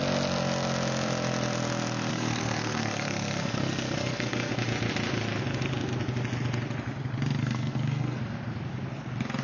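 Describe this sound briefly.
Go-kart's Honda GX200 single-cylinder four-stroke engine running.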